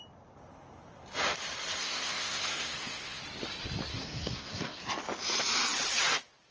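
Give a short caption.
Stick rocket firework burning and launching.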